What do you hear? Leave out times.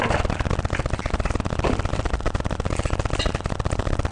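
Foil wrapper of a trading-card pack crinkling as it is handled and torn open, with a few short sharp crackles over a steady background hiss.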